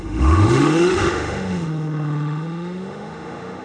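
Car engine revved once: its pitch climbs sharply about a third of a second in and is loudest for the next second, then eases back down and settles to a steady idle.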